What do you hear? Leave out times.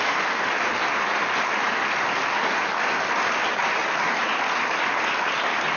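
A large audience applauding steadily.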